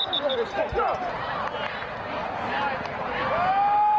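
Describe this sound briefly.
Football stadium crowd, many voices shouting and calling out over one another, with a few long held shouts.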